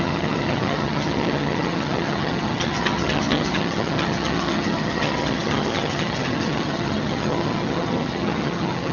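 Crepe griddle sizzling steadily as sauce is spread over the cooking crepe with a silicone spatula, over a constant background rumble; a run of quick crackling ticks comes from about two and a half to six and a half seconds in.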